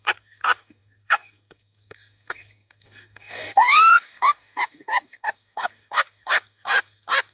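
A person laughing hard: a fast run of short "ha" bursts, about three a second, then a loud, high-pitched shriek about three seconds in that rises in pitch, followed by more quick bursts of laughter.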